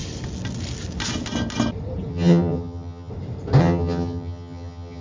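Kitchen work sounds: pots and utensils knocking and clinking a few times, a quick cluster about half a second in and two single knocks later, over a faint steady hum.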